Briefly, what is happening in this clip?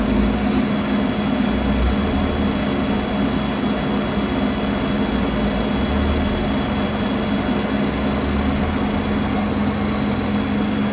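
Mecca Turn 460x1000 lathe running, a steady mechanical hum from its motor and gear train as the carriage travels along the bed under power longitudinal feed.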